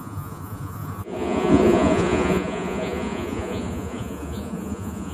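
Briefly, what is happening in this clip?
Crickets chirring steadily in the background.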